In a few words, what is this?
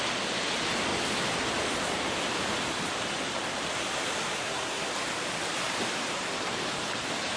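wind and surf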